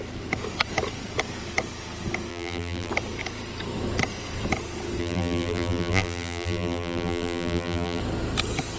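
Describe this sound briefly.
Motorcycle riding over a badly broken, potholed road: a steady low engine and road rumble, overlaid throughout with many sharp, irregular knocks and rattles as the bike jolts over the rough surface.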